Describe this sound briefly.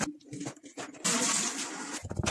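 Plastic spice containers, lids and packets being handled on a kitchen countertop.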